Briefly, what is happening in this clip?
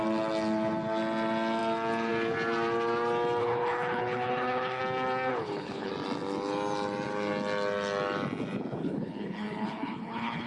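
Engine and propeller of a large radio-controlled 3D aerobatic airplane in flight.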